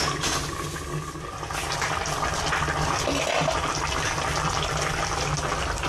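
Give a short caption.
Chicken pochero bubbling at a simmer in a metal wok, while a metal ladle stirs it and clinks against the pan in a dozen or so sharp knocks spread through the stretch.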